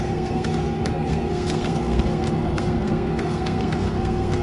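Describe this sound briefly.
Steady background hum, with two faint held tones and many faint scattered ticks.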